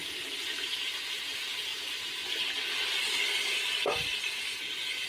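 Water poured from a mug into a hot aluminium pot of frying onions, the pot hissing and sizzling steadily. A single knock about three and a half seconds in.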